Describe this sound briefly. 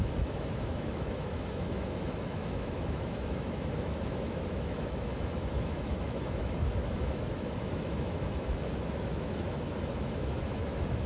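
Water rushing steadily over a low river weir: a constant, even rush of white water.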